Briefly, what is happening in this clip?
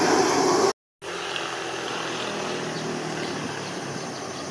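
Jet engines of an Embraer 170 regional airliner on landing approach, a steady rumble.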